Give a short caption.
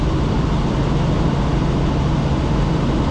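A Robinson helicopter in steady cruise flight, heard from inside the cabin: a loud, unchanging drone of engine and rotor with a low hum underneath.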